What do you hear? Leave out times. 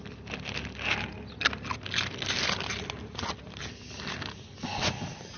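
Rustling and crinkling handling noise with many scattered clicks.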